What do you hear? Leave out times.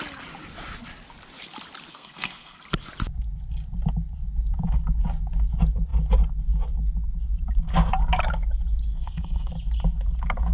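Rustling and handling noise on the riverbank.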